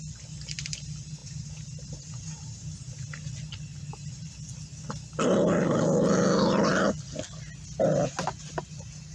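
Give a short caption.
Pit bull puppies growling as they eat together from one food bowl.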